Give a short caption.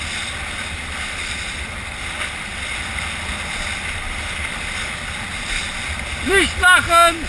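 Steady rush of wind and water while kitesurfing over choppy sea, with a low rumble of wind buffeting the camera.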